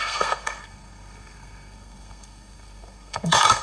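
Metal spoon scraping and clicking in a round cake tin of airy whipped bird's-milk cake mixture: a short bout right at the start and a louder one near the end.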